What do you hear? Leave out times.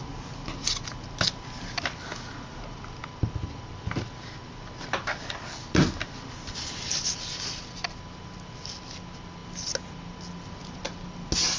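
Paper cutouts being handled and pressed onto a cutting mat: scattered soft rustles and light taps.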